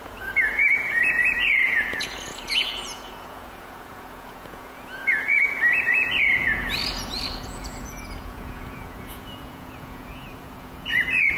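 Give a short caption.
A songbird singing three separate phrases with pauses between them, each a lower warble that breaks into a high twitter, over a faint steady background hum.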